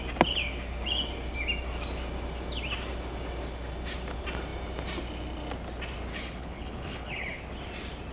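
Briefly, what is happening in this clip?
Small birds chirping and singing in short, quickly repeated phrases, with a few faint clicks in between.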